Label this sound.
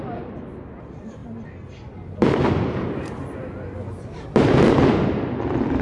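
fireworks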